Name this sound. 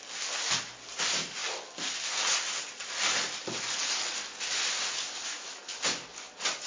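plastic bag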